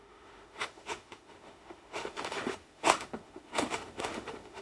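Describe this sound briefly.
Pliers working plastic packing ties back through the holes of a cardboard insert tray.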